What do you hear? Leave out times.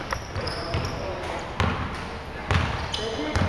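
A basketball bouncing on a wooden court in a large sports hall, in irregular thumps, with players' voices calling out between them.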